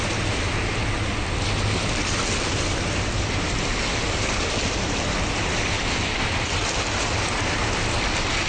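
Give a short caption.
Wind on the microphone and waves washing on the waterway, over a steady low drone from a passing ro-ro ferry.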